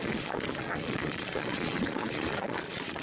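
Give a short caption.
Mountain bike rolling over loose volcanic rock: tyres crunching on stones and the bike rattling in a continuous run of small clicks, with wind on the microphone.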